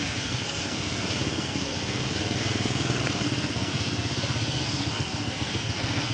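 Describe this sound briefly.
Heavy rain falling on a street as a steady hiss.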